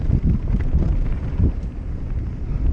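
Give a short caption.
Mountain bike riding down a dirt trail: wind rushes over the camera microphone while the tyres and frame rattle over the ground.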